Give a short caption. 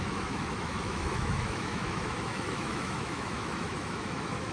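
Creek water rushing and splashing down a rocky cascade, a steady hiss with a low rumble that rises and falls.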